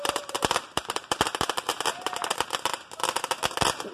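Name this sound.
firework fountain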